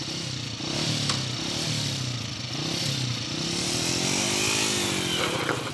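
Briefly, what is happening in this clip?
Small motorcycle engine running while riding, its pitch rising and falling as the throttle opens and closes, over steady wind and road noise.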